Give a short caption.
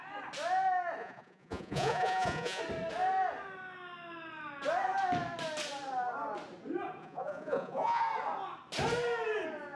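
Kendo sparring: several fencers' kiai shouts, each rising and falling in pitch, overlapping in quick succession with sharp cracks of bamboo shinai striking armour and thuds of stamping feet on the floor.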